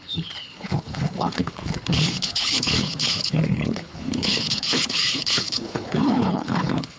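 A male lion and a lioness fighting, snarling and growling in loud, rough, repeated bursts that start about a second in.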